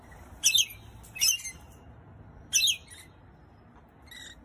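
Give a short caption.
Rainbow lorikeets giving short, high-pitched calls, about nine of them at uneven intervals, over a faint steady low rumble.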